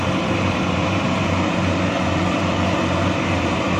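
Kubota DC-70 rice combine harvester running steadily as it cuts and threshes ripe rice, its diesel engine a constant even drone.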